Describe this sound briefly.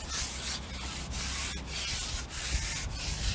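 Wind rumbling on the microphone.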